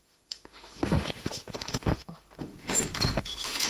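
Clattering, knocking and scraping of things being handled. It opens with a single click about half a second in, and a couple of short high squeaks come near the end.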